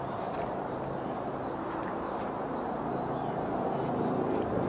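Steady low background hum with a few faint, scattered bird chirps.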